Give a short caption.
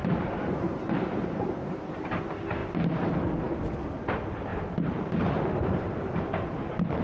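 Aerial firework shells bursting at a distance.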